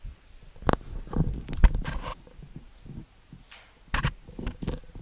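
Scattered knocks, clicks and low thumps of movement and handling, picked up close on a worn headset microphone. The loudest thump comes about two seconds in, and a cluster of sharp clicks about four seconds in.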